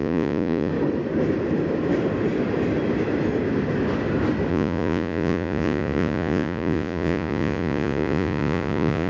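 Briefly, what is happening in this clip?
Freight cars of a manifest freight train rolling past close by: boxcars and covered gondolas on steel wheels, a loud steady rumble with many small clicks of the wheels on the rail.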